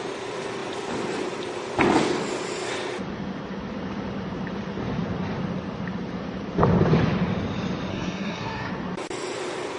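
Two dull thuds of bare feet hitting a carpeted gymnastics floor, about one and a half seconds in and again about six and a half seconds in; the second is the landing of a gainer flash. A steady low room hum runs underneath.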